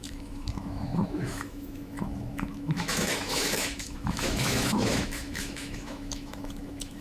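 Two chihuahuas eating white beans from a bowl: chewing and biting with many small clicks, and two louder crackly stretches about three and four and a half seconds in.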